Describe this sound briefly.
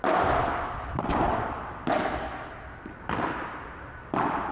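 Padel rally.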